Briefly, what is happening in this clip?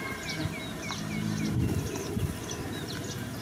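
Small birds chirping again and again over a low rustle outdoors.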